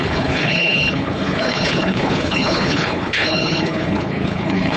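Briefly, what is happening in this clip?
LPG forklift engine running steadily.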